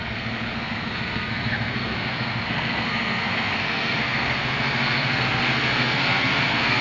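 Diesel locomotive engine running with a steady low drone, growing louder as the locomotive approaches.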